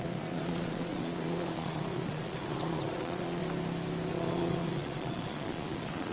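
Outdoor ambience of a steady low hum with insects calling faintly and high. In the first second and a half the insect call comes as a short run of rapid pulses.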